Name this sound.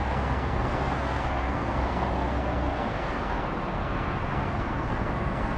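jet engine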